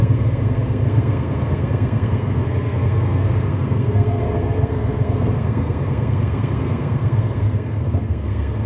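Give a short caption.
Cummins ISL9 inline-six diesel engine of a 2011 NABI 416.15 transit bus, heard from on board while the bus is under way, with a steady low drone and road noise.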